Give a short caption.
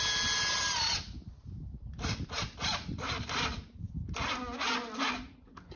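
Power drill countersinking a screw hole.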